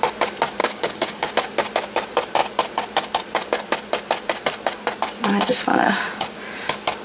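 A stencil brush pounced rapidly up and down on a contact-paper stencil laid over a flour sack towel, making even, quick taps about five or six a second. The taps pause briefly near the end.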